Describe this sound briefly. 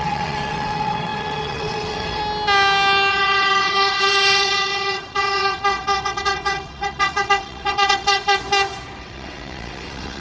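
Alstom X'Trapolis electric train's horn sounded over the train's running rumble.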